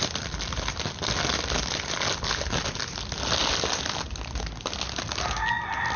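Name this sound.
plastic bag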